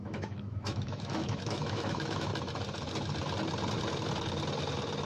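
A black FARAZ straight-stitch sewing machine running steadily, stitching through cotton blouse fabric; it starts a moment in and keeps an even pace.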